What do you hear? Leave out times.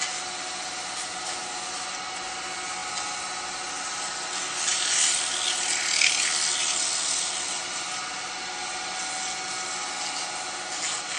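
Hand sanding on a running wood lathe: sandpaper held against a spinning alder workpiece gives a rasping hiss that swells and eases several times, over the steady hum of the lathe motor.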